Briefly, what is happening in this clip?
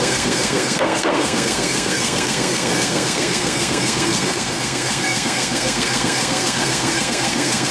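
Hammer blows on a hot steel tong blank in a vise-held forging tool.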